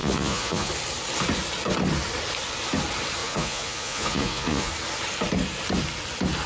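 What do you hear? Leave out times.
Spatula stirring shredded chicken with tomato and onion in a nonstick frying pan.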